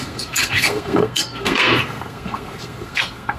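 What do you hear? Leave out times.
Heavy-duty fabric grill cover rustling and swishing in about five irregular bursts as it is pulled down over a round gas wok cooker.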